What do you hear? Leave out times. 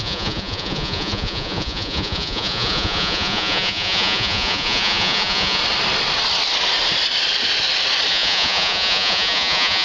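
Rain on a car's windshield and roof, mixed with tyre hiss and road rumble on a wet street, heard from inside the moving car.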